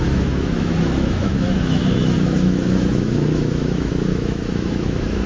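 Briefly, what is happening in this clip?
Street traffic, cars and motorcycles running past, heard as a steady, loud low rumble.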